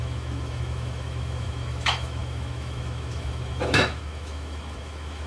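Three short clinks of a metal ladle and kitchenware being set down on a tiled counter, the last the loudest, over a steady low hum.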